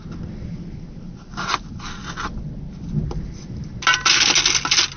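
Kitchen knife cutting potatoes into chips on a plastic chopping board with short scraping strokes. About three and a half seconds in comes a louder burst of scraping and clatter as the cut chips are slid off the board onto a paper-lined tray.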